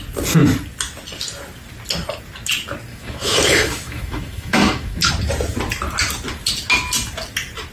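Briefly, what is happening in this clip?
Two people eating at a low table: quiet chewing and scattered light clicks of spoons and chopsticks against bowls.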